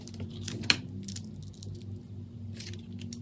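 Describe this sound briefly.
Close-up handling of a 2.5-inch SSD and its metal drive caddy.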